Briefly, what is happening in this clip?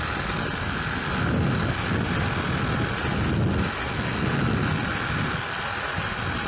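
Reciprocating saw running with a steady high motor whine, cutting through the metal sleeve of an old engine mount.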